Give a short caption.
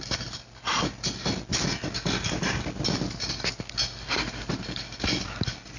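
Small dog's claws clicking and scrabbling on a tile floor and a bar stool as it shuffles about on its hind legs: a faint, irregular run of taps, a few of them louder.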